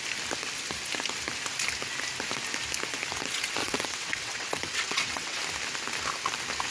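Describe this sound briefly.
Steady rain falling on the surrounding leaves and wet ground, with many close drops tapping individually.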